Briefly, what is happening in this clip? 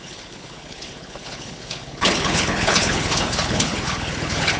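A motor vehicle's engine running close by.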